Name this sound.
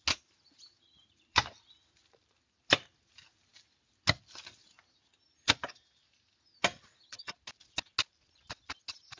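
digging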